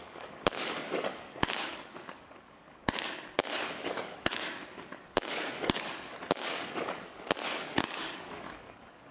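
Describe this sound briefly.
Cosmic Fireworks 'T-Rex Terror' barrage cake firing.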